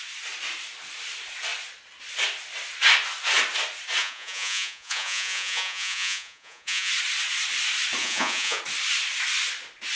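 Sandpaper rubbed by hand over a surface in uneven back-and-forth strokes, turning into a steadier stretch of rubbing a little past halfway.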